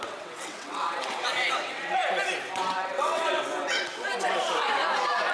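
Several people talking at once, overlapping conversation near the microphone, with a single sharp knock about two and a half seconds in.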